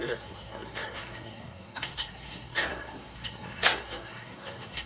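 Several short, sharp clicks and knocks from copper pipe being cut to length and handled, the loudest a little under four seconds in, over a steady background of crickets.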